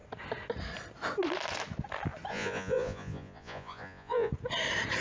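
A dog giving a few short whines and yips, among light clicks of wooden Jenga blocks, with a brief noisy clatter near the end.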